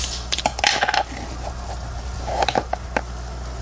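Plastic lid of a TetraMin fish-flake tub being prised open: a quick cluster of sharp plastic clicks and crackles about half a second to a second in, then a few lighter clicks of the tub being handled near the end.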